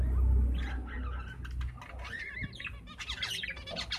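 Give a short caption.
Budgerigars chattering.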